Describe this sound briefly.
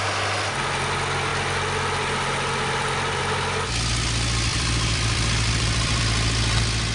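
Tractor diesel engines running steadily under working load, in three cut-together shots: first a Zetor 16245 pulling a cultivator, later an Ursus C-360 working with a lime spreader.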